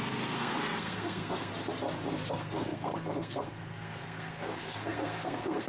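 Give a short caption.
Stone roller of an ammi, a flat Kerala grinding stone, rolled and rubbed back and forth over the slab, grinding a dry roasted mix with repeated gritty scraping strokes.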